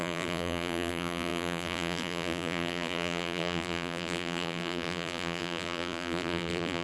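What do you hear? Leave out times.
Rivarossi model train of the streamlined Henschel-Wegmann set running along the track.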